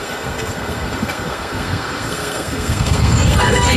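Low background hum for about three seconds, then a loud, steady road-and-engine rumble of street traffic heard from inside a moving rickshaw.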